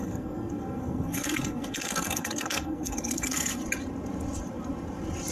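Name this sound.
tree bark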